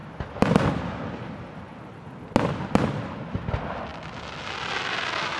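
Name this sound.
fireworks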